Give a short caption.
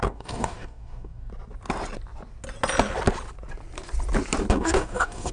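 A cardboard motherboard box's sealing tape being cut open and the box handled: scattered sharp clicks, scrapes and rustles of the packaging.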